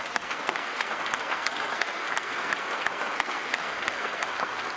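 Audience applauding: many hands clapping at once, breaking out suddenly and holding steady.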